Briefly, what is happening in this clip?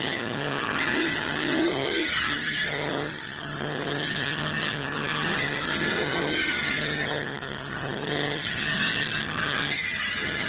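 Dodge Charger's V8 revving up and down again and again while the car spins donuts, its rear tyres squealing continuously.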